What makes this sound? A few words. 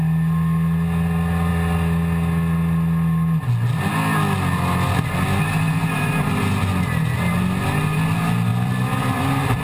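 race car engine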